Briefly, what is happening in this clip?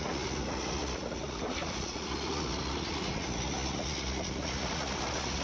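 Volvo EC210B excavator's rebuilt six-cylinder diesel engine running steadily under work.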